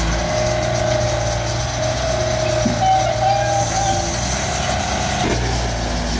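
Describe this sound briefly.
Mini excavator's diesel engine running steadily, its note swelling and easing several times as the arm and bucket work, with a few sharp knocks of bucket and falling dirt and rock.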